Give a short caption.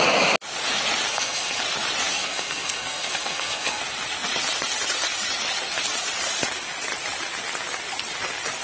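Loud, steady rush of water.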